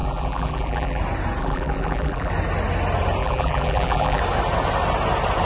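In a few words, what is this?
truck engine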